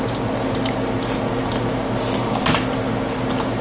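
A handful of scattered light clicks from a computer keyboard and mouse, the loudest about two-thirds of the way through, over a faint steady hum.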